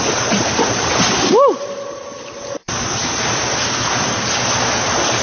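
Water splashing and churning from a swimmer's front crawl strokes close by, a steady wash of noise. About one and a half seconds in, a short pitched sound rises and falls, the splashing goes muffled for about a second and cuts out briefly, then it resumes.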